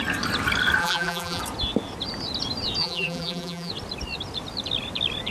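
A small songbird singing a rapid, twittering run of short chirps, with one sharp click about one and a half seconds in.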